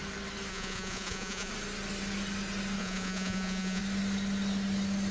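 Mercedes-Benz M271 four-cylinder engine idling steadily just after its timing chain kit was replaced, with a steady drone and getting slightly louder near the end. The running is quite low.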